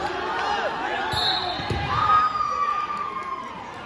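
Spectators' voices and shouts overlapping in a large, echoing gymnasium, with a couple of low thuds about two seconds in. One long, held call starts a little past halfway and fades near the end.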